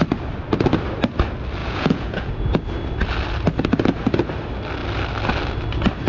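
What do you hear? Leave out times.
Fireworks display: aerial shells bursting one after another with sharp bangs, mixed with spells of crackling, over a constant low rumble.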